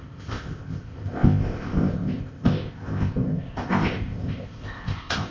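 Scissors cutting open the top of a cardboard box: an irregular run of sharp snips and scrapes with cardboard rustling.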